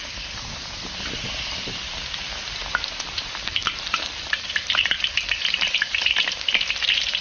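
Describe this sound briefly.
Tempura-battered vegetables deep-frying in hot oil in a wok: a dense, crackling sizzle.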